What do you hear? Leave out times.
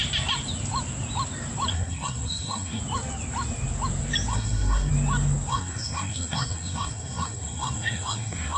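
Small rice-field frogs calling in chorus.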